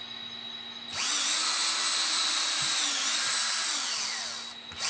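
Cordless drill pre-drilling pilot holes in a wooden gusset. The motor starts about a second in and runs at speed for about three and a half seconds, its pitch dipping slightly as the bit loads. It stops briefly, then starts again near the end.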